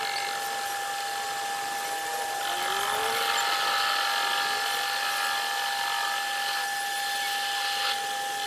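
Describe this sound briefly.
Metal lathe turning a steel shaft under a cutting tool: a steady motor and gear whine with the hiss and scrape of the cut.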